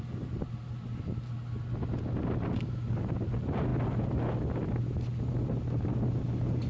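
A steady low engine hum with wind buffeting the microphone, a little louder from about two and a half seconds in.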